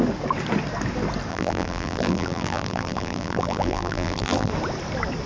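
Many carp gulping and slurping at the water surface, a scatter of small wet smacks with two louder splashes about one and a half and four seconds in, over a low steady rumble.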